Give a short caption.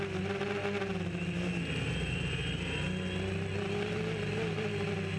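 DJI Phantom quadcopter's four electric motors and propellers whining, heard up close from the camera mounted on the drone.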